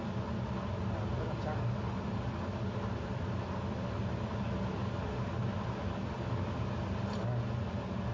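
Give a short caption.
Whole shrimp frying in hot oil in a stainless steel pan, a steady sizzle as they firm up and turn golden, with a steady hum beneath.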